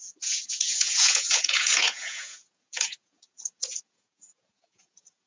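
Paper and fuzzy yarn rustling and scratching under fingers as the yarn is pressed down onto a glued paper page, for about two seconds, followed by a sharp click and a few light ticks.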